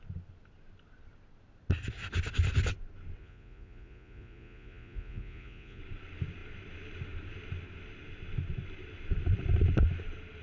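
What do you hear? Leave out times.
Mountain bike descending a rough, wet dirt track at speed: tyres rumbling and the bike jolting over bumps in a run of thuds, with steady wind and rolling hiss.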